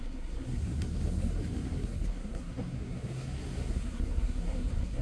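Car driving, a steady low road and engine rumble heard from inside the cabin.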